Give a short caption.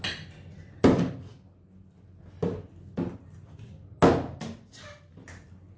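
A partly filled plastic water bottle is flipped and knocks down on a wooden tabletop, among a spoon's clinks against a plate. There are several sharp knocks.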